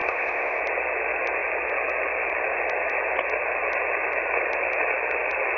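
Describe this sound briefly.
Shortwave amateur radio receiver on the 20-metre band at 14.325 MHz, hissing with steady static on an open single-sideband voice channel while no station is transmitting. A few faint crackles come through.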